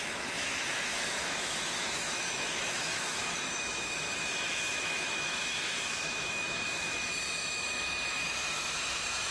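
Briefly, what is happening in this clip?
Aero L-39 Albatros jet trainers' turbofan engines running on the ground: a loud, steady rush with a high whine held at one pitch.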